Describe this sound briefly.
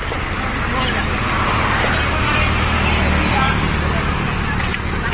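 Background voices of people, with scattered knocks and clatters of broken metal and timber debris.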